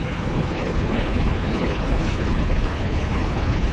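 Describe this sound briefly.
Steady low drone of a demolition excavator's diesel engine running as it works on the building.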